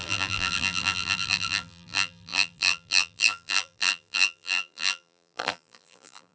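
A hand file rasping on a steel bar clamped in a bench vise, in a quick run of about a dozen short strokes, three or four a second, each with a metallic ring. A steady hum runs before the strokes, and a few separate knocks and clinks come near the end.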